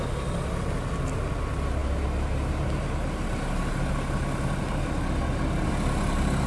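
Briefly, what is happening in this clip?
Mercedes-Benz OH-1525 coach's rear-mounted diesel engine running at low speed as the bus creeps across a yard, a steady low rumble that grows a little louder.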